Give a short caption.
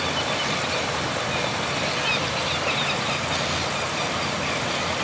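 Steady low outdoor background rumble with a faint mechanical hum running under it, and a few faint high chirps scattered through.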